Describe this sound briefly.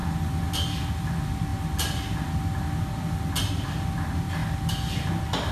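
Commercial kitchen ambience.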